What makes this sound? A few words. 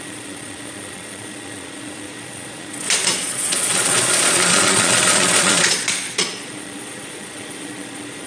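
sewing machine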